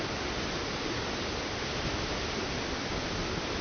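Large mountain waterfall in full spring flow, a steady, even rush of water crashing onto rocks.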